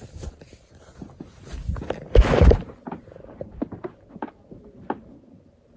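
Cloth rubbing and knocking against a phone's microphone as it is handled or wrapped, with the loudest rustle and bump about two and a half seconds in, then a few scattered small clicks that die away.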